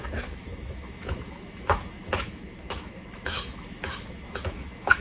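Eating a grilled chicken salad: a fork clinking and scraping in a bowl, with chewing, heard as about a dozen irregular sharp clicks.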